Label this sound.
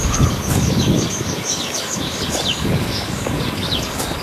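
bird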